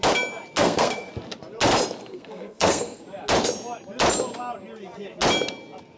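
AR-15-style rifle fired semi-automatically, about nine shots at an uneven pace half a second to a second apart. A short metallic ring follows some of the shots, typical of steel targets being hit.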